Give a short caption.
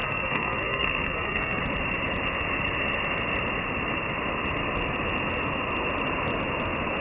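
Anar (flower-pot fountain firework) burning on the ground: a steady, loud hissing rush of sparks that slowly grows louder.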